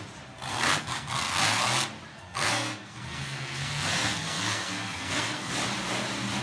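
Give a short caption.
Monster truck engine revving hard, its pitch climbing and falling again and again as the truck drives and jumps, with several sharp bangs along the way.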